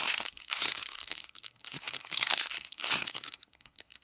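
Clear plastic packaging bag crinkling in several bursts as hands squeeze a soft squishy toy sealed inside it, dying away near the end.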